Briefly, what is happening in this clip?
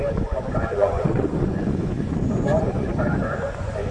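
Indistinct background talking from people nearby, with wind noise on the microphone.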